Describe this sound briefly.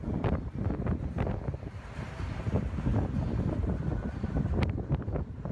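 Loud, uneven wind buffeting the microphone of a camera filming from a moving car.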